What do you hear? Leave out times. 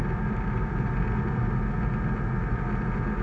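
Sling 2 light aircraft's Rotax 912 four-cylinder engine and propeller heard from inside the cockpit. It runs at low power.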